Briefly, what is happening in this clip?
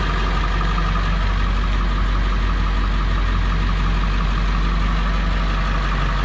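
Heavy diesel truck engine idling steadily at about 1,000 rpm.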